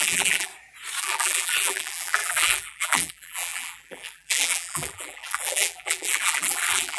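Black corrugated plastic split wire loom being handled and pushed into place, rustling and crackling in irregular spurts with small clicks.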